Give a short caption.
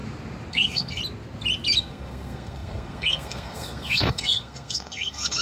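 A flock of caged budgerigars chirping and chattering in short, high-pitched calls.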